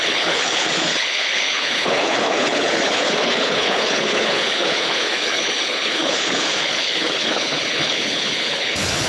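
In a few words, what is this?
rain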